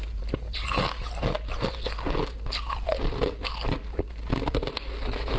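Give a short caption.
Shaved ice being bitten and chewed: a dense, continuous run of crisp crunches and crackles.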